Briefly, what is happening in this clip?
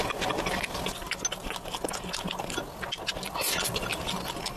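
Close-miked chewing and eating sounds, with many short clicks and scrapes from wooden chopsticks against a glass bowl, over a steady low hum.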